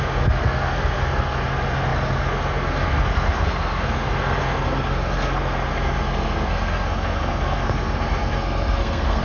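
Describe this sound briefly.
Range Rover 4.4 TDV8 diesel V8 idling steadily.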